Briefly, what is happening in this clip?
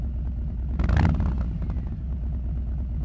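Harley-Davidson Low Rider ST's Milwaukee-Eight 117 V-twin breathing through a Zard full racing exhaust system.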